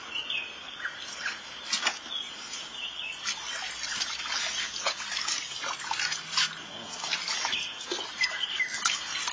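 Water splashing and dripping in a plastic basin as hands scoop and rub it over a wet puppy's coat, in irregular little splashes. Birds chirp briefly now and then.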